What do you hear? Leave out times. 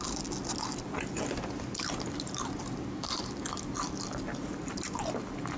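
Close-miked biting and chewing of crispy honey butter garlic fried chicken: a steady run of sharp crackling crunches with wetter chews between them.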